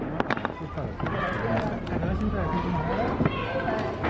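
Flat wooden blocks clacking together as they drop into and are handled in a wooden box: a quick run of sharp knocks in the first second, with voices talking around them.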